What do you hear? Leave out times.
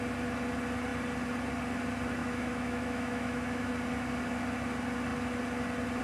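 Bosch WAQ28470GB washing machine spinning its empty drum at a steady 1400 rpm: a steady whine with a higher tone above it, over an even rushing noise.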